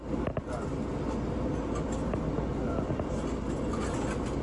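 Route bus engine idling steadily at a stop, heard from inside the cabin, with a few light clicks early on and later.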